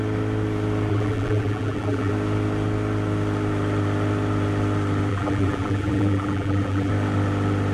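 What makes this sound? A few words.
outboard motor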